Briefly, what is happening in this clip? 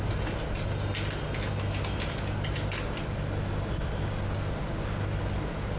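Computer keyboard keys clicking in scattered runs.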